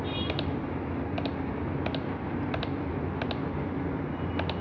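Computer mouse clicking: about seven light double ticks (button press and release) spaced roughly a second apart, each click filling another section of a drawing with the paint-bucket fill tool. A faint steady hum lies underneath.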